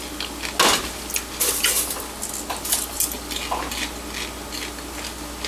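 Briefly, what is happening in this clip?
Metal popcorn pot being handled.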